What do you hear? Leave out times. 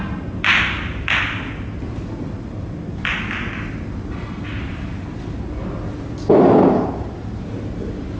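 Snooker balls on the table.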